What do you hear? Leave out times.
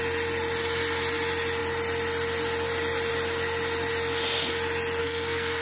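Steady machine hum with one held tone, unchanging throughout, and a faint click or two.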